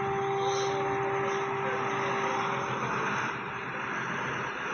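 Bus engine running, with a steady whine heard over it that fades out about three seconds in.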